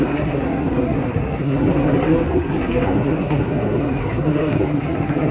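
Amtrak Southwest Chief passenger train running at speed, heard from inside the car: a steady rumble and hum, with scattered light clicks and rattles.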